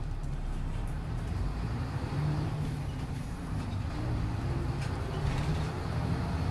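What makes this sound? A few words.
bus engine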